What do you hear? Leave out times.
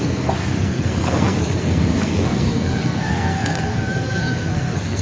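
Water sloshing and swirling around a person wading thigh-deep while hauling in a gill net, under a steady low rumble of wind on the microphone.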